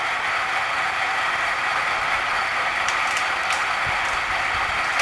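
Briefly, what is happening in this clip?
Steady mechanical drone of an engine running.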